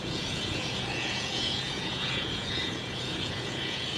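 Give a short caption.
Outdoor background: a steady low rumble, with higher-pitched chirping sounds coming and going over it.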